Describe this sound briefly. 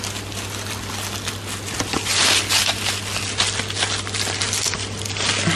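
Hands handling a potted adenium.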